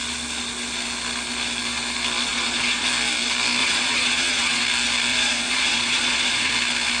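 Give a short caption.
Dremel rotary tool running steadily with a fine burr bit, grinding the molded trim off a small die-cast metal car body.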